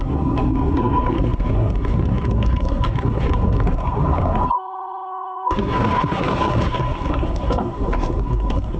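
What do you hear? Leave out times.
Road and engine noise heard from inside a moving car.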